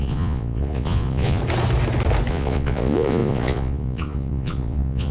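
Crunching and chewing on puffed white cheddar Cheetos Snowflakes close to the microphone, with a short hummed "mm" about three seconds in.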